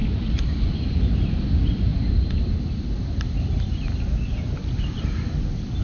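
Outdoor wind rumbling steadily on the microphone, with faint bird chirps and a thin, steady high tone behind it.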